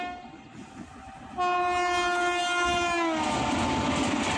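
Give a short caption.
WAP-7 electric locomotive's horn sounding as it approaches at about 130 km/h.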